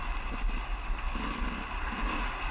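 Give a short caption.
KTM 200EXC single-cylinder two-stroke dirt bike engine running while the bike moves along rough ground, heard from a helmet camera with wind noise.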